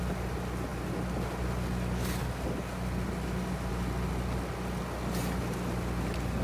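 Small outboard motor of a coaching launch running steadily as it follows a rowing eight: an even low hum, with wind on the microphone and water wash.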